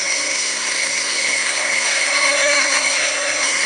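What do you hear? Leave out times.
Portable 5-inch circular saw cutting wood along the grain: a steady motor-and-blade whine under load.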